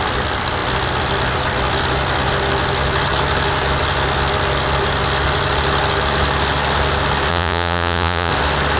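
A power saw running steadily at constant speed: a low, even hum under a dense hiss.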